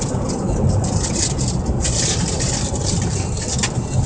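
Steady rumble of a car's engine and tyres heard from inside the cabin while driving, with a high hiss and brief scratchy noises on top.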